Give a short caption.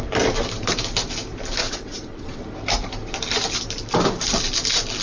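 Plastic wrapper of a trading card pack crinkling and tearing as it is pulled open by hand, with scattered light clicks and taps of handling.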